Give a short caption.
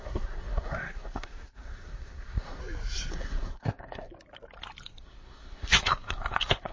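Seawater splashing and sloshing around a GoPro in its waterproof housing as the camera is dipped into shallow water among rocks.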